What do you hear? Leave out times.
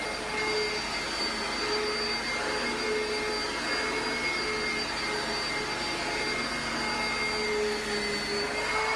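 Oreck XL upright vacuum cleaner running over carpet with a steady high whine.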